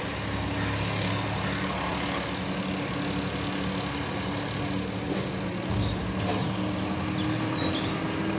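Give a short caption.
Steady background hum and hiss with no speech, with a few faint, short high chirps scattered through it.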